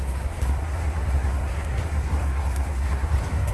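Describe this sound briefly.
Steady wind rumble on the microphone over a light, continuous patter of falling rain or wet snow, with scattered faint ticks.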